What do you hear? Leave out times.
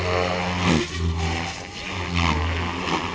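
Electric RC helicopter flying low 3D manoeuvres: the rotor hums and whooshes, its pitch gliding up and down and its loudness swelling several times as the blades load and unload.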